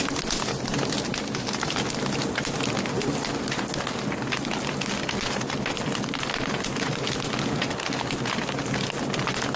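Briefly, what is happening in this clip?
Wood fire of stacked logs crackling in a fireplace: irregular sharp pops and snaps, a few of them louder, over a steady low rush of the flames.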